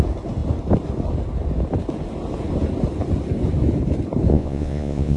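Wind rushing over the microphone of a camera carried at speed down a groomed ski slope, with the scrape of edges on packed snow and many brief clicks of chatter.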